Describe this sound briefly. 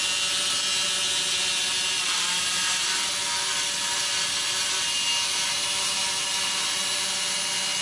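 Gakken Digirobot 01 line-drawing robot kit running on batteries: its motor-driven gearboxes give a steady mechanical hum as it drives a pen across paper.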